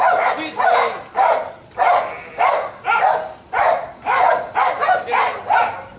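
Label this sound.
dog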